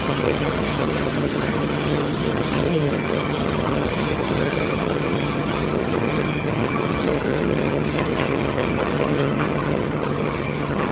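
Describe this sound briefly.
R68 subway train running through a tunnel, heard from inside the car: a steady, loud rumble of wheels on rail.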